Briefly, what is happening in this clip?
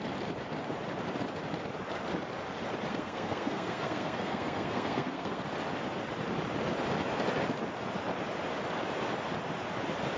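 Steady wind noise on the microphone mixed with the jet noise of a Boeing 737-800's CFM56 engines as it lands and rolls out on the runway.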